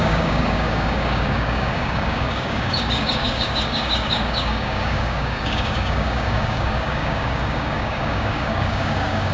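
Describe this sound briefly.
Street traffic with vehicle engines idling.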